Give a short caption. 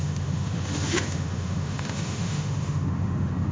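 A steady low engine hum runs throughout.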